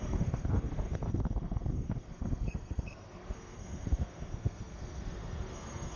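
Wind buffeting the microphone of a camera moving with an electric unicycle ride, in irregular low rumbling gusts. Two short high beeps sound close together about three seconds in.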